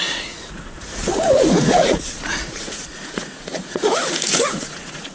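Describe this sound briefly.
Zippers and nylon fabric of camping tent gear being handled, with rustling swishes, a few clicks and several short squeaks that rise and fall in pitch.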